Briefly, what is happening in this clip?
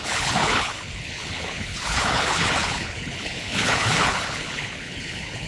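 Choppy sea water lapping and splashing.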